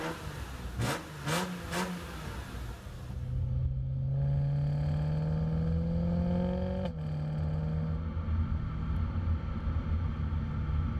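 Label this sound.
car exhaust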